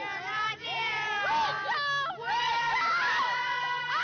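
Concert audience screaming and cheering: many high-pitched voices shrieking over one another.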